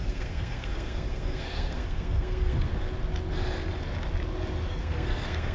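Wind buffeting the camera's microphone on a fast downhill mountain-bike descent, with the tyres of a Specialized Demo 8 downhill bike rolling over the dirt trail. A steady low rumble, with brief louder hissing surges about one and three seconds in.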